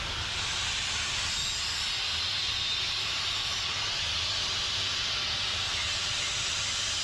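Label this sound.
air blow gun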